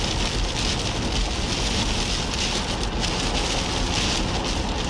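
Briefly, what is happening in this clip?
Heavy rain hitting a moving car steadily, with a low road and engine rumble underneath.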